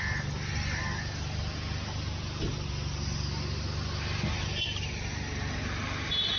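A motor vehicle's engine running steadily, a low hum, with a few small clicks and a brief high chirp about six and a half seconds in.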